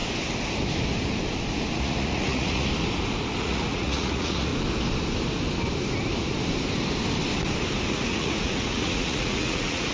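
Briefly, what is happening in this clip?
Sea surf breaking and washing up a sandy shore: a continuous rushing wash of waves that swells and eases slightly.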